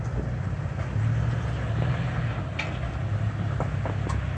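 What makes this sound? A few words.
pickup truck engine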